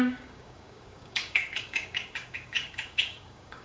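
A woman's short closed-mouth "mmm" hum, then about a dozen quick short clicks in a run of about two seconds.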